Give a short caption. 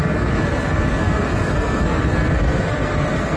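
A train running steadily: an even low rumble with a faint, steady high whine above it.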